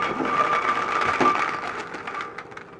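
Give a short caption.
Rice rattling inside a long latex twisting balloon (260) as a balloon rattlesnake is shaken.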